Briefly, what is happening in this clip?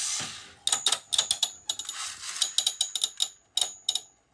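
Toy spinning top launched into a plastic stadium.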